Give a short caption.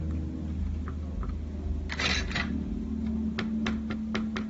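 Cotton swab dabbing watercolour paint onto a canvas board.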